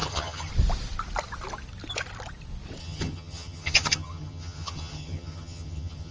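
Water lapping against a small fishing boat with a low wind rumble on the microphone. Scattered small splashes and clicks come through as a hooked largemouth bass is worked to the side of the boat and lifted out.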